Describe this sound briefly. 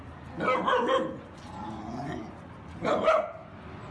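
A dog barking in short bursts.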